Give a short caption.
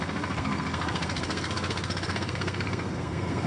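Small fishing boat's engine running steadily under way, a fast, even chugging over a low hum.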